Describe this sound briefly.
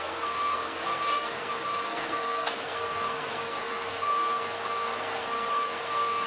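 Diesel truck engine running steadily to power a truck-mounted loader crane, with a steady hum and occasional sharp knocks as the load is handled.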